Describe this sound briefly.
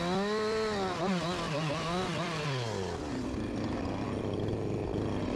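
Two-stroke gas chainsaw carving into a wooden log.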